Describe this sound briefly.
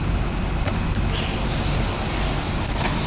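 Computer keyboard keystrokes and mouse clicks: about eight short, sharp clicks, some in quick pairs, scattered over a low steady hum.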